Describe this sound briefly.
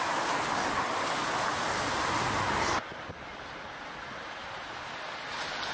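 A pack of racing bicycles sweeping past.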